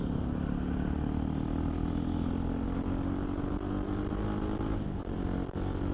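Motorcycle engine with a modified exhaust (the stock silencer's bend pipe cut) accelerating, its note rising slowly and steadily, then dropping abruptly about four and a half seconds in.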